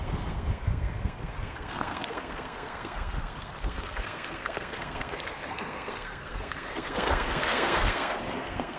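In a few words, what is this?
waves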